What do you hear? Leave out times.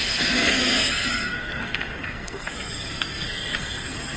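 Scuba diver breathing through a regulator underwater.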